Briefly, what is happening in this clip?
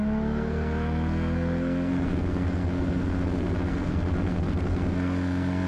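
Lexus IS300's 2JZ straight-six being revved while parked.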